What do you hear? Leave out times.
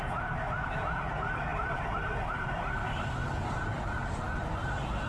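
Emergency vehicle sirens wailing in fast, repeated pitch sweeps over busy street noise and crowd voices.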